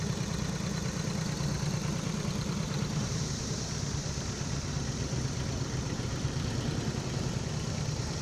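Vintage motorcycle with a sidecar running at low parade speed as it passes close by, a steady low pulsing engine note that drops slightly in pitch about three seconds in.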